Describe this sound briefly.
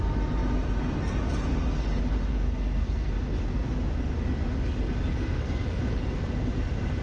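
Freight train cars (tank cars, covered hoppers and flatcars carrying trailers) rolling past. Their steel wheels make a steady, continuous rumble on the rails.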